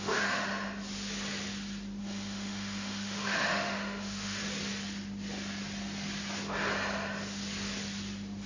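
Cloth towels sliding back and forth over a wooden floor under the hands, a rhythmic swishing rub, with a heavier stroke about every three seconds.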